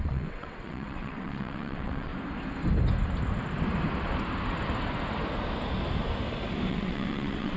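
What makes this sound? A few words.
wind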